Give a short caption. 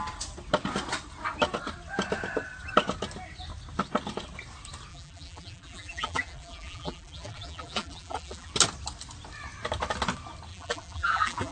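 Young goslings peeping and calling on and off, with scattered sharp taps.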